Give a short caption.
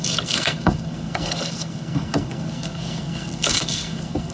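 Kitchen knife cutting and dicing a peeled onion on a plastic cutting board.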